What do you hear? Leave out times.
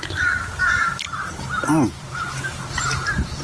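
Soup being eaten with a spoon from a canteen cup.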